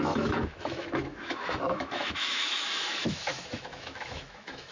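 Camper van dinette table being fitted onto its metal pedestal leg: a few knocks and clunks of the tabletop and leg, with a scraping rub of the tabletop sliding on its mount for about a second midway, then another knock.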